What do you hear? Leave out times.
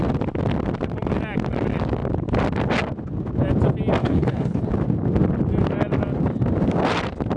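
Strong wind buffeting the camera microphone, a loud, continuous rumble.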